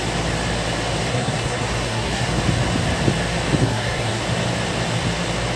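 Outdoor unit of a 5-ton ductable air conditioner running during R22 gas charging: a steady low hum from the compressor under the rush of the condenser fan.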